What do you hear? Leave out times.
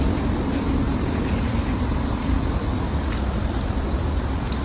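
Steady low background rumble with a few sharp light clicks, as broken mirror shards are handled on the ground.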